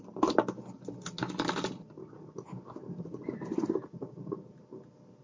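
Hands fitting the steel parts of a drill stand: quick clicks and knocks of metal on metal with small scrapes, busiest in the first two seconds, then fewer and fainter handling ticks.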